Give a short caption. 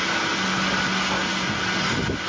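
South Western Railway electric multiple unit moving slowly under the footbridge: a steady electric hum with a high whine over continuous wheel rumble.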